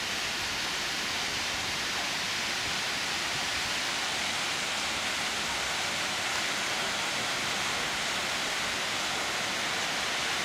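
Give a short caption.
A steady, even rushing noise, brightest in the upper range, that holds unchanged throughout.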